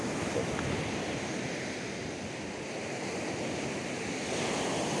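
Steady rush of ocean surf breaking on a beach, mixed with wind noise on the microphone.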